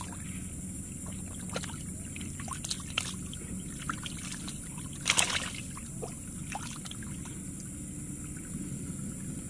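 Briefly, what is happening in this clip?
Muddy water running and churning through a narrow channel into a fish trap, a low steady rush with scattered small splashes and clicks.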